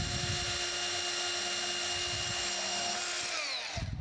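Cordless portable band saw cutting through brass rod stock held in a bench vise, its motor running at a steady pitch. Near the end the cut finishes and the motor winds down, falling in pitch.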